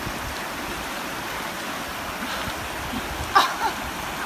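Steady rushing of flowing water, with a brief sharp sound about three seconds in.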